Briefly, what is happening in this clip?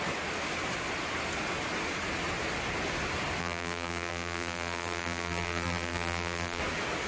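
Heavy rain falling steadily.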